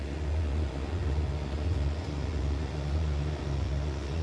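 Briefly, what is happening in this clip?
Diesel engines of a standing passenger train idling: a steady low hum with an even pulse.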